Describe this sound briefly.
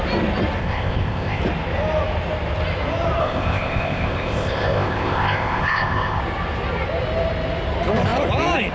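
Players and spectators calling out and talking across a youth soccer game inside an air-supported dome.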